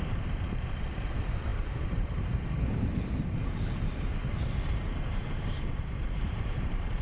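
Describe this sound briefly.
Sport motorcycle engine pulling away and accelerating through the gears.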